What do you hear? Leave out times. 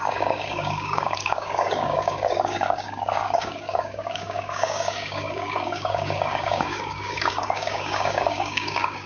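Close-miked eating sounds: wet chewing and lip-smacking of fried chicken and rice eaten by hand, with a paper food box crinkling as it is handled. A steady low hum runs underneath.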